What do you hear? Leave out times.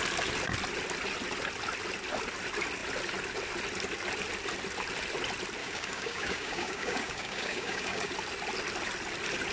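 Steady trickling, rushing water.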